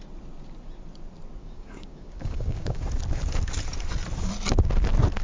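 Wind buffeting the microphone. It becomes much louder about two and a half seconds in, with scattered clicks and rustles.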